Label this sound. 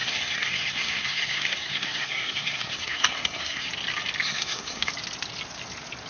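sizzle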